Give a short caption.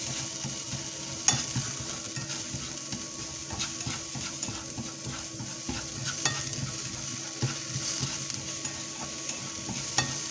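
Small mushrooms sizzling in a thin film of oil in a nonstick frying pan, stirred with a utensil that clicks against the pan now and then.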